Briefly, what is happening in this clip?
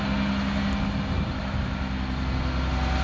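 Diesel engine of a Sterling LT8500 truck idling steadily.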